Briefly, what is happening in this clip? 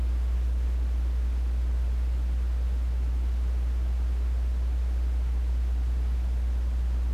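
Steady low hum under an even hiss, unchanging throughout, with no distinct events.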